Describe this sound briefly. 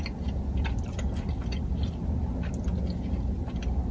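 A man biting and chewing French fries that he finds cold and hard.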